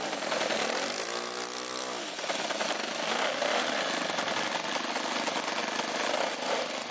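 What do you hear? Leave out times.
Engine of a large radio-controlled model airplane running, throttled down and back up several times. After a sudden cut, a model plane's engine swells and sweeps in pitch as it flies past.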